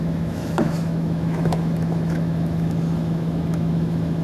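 A few short clicks of a plastic trim panel tool prying against the hidden clips of a plastic bumper trim panel, the sharpest about a second in, over a steady low hum.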